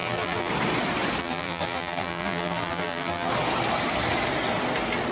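Prewar tinplate toy passenger train running on three-rail tubular track: a steady rumble of the wheels and the locomotive's motor.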